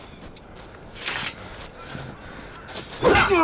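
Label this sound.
sword fight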